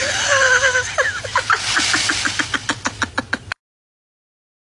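Indian peafowl (peacock) calling: one held nasal call of about a second, then a rapid run of short honking calls, about six a second, that stops abruptly.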